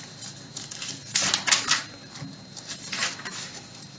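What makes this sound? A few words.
page turning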